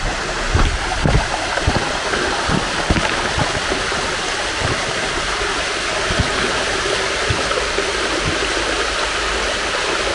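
Small waterfall pouring into a shallow rocky pool, a steady rush of falling water. A few light knocks sound in the first couple of seconds.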